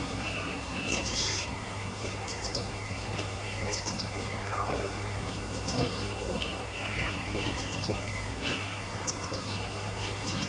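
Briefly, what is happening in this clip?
Small birds chirping in short, quick high calls scattered throughout, over a steady low hum.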